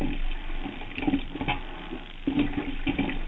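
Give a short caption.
Hudson single scull being rowed.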